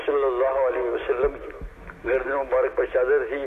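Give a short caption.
A man's voice speaking continuously, leading a supplication in Urdu.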